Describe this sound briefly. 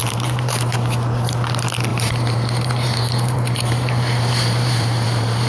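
Handling noise of a phone camera being moved and set in place: scattered clicks and rustling over a low steady hum.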